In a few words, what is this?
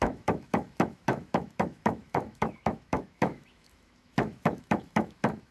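frame drum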